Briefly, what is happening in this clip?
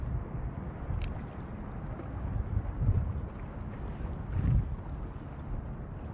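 Wind buffeting the camera microphone.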